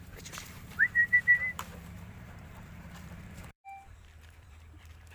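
A person whistling a call about half a second in: one quick upward-sliding note that breaks into a rapid run of four or five short pulses at the same high pitch.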